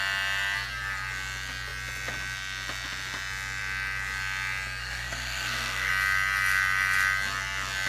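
Electric hair clippers buzzing steadily as they trim hair, a little louder between about five and a half and seven and a half seconds in.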